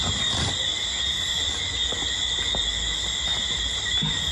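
Steady, high-pitched chorus of night insects, with a few faint clicks in the middle.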